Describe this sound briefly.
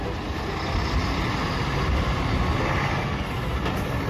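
Keisei Bus highway coach's diesel engine running steadily as the coach pulls away and turns, a steady low rumble with road noise.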